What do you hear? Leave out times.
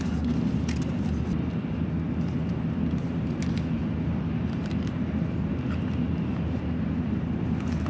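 Steady low rumble of a Shinkansen bullet train's passenger cabin while running.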